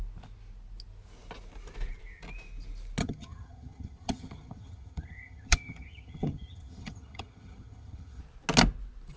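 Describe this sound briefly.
Scattered clicks and knocks of hands handling plastic trim and fittings at a car seat's base.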